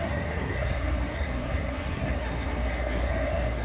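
Steady low rumble with a faint steady hum: indoor room tone of a ventilated gallery.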